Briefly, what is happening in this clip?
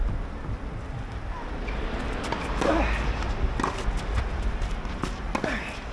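Tennis ball struck by rackets and bouncing on the court: a few sharp pops at uneven gaps.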